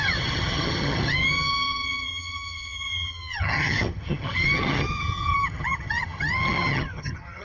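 A woman screaming: long, high, held screams, then a run of shorter yelps in the last few seconds, over wind rushing past the microphone as the Slingshot ride flings the riders.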